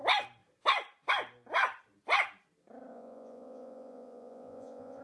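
Angry Chihuahua barking five times in quick succession, then growling steadily.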